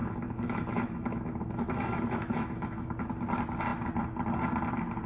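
Mr. Coffee 10-cup thermal drip coffee maker brewing: a steady hum with rapid irregular crackles as it heats and pushes water through.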